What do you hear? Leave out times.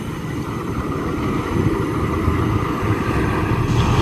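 Diesel engines of a pair of Class 73/9 electro-diesel locomotives working as the train departs: a steady hum first.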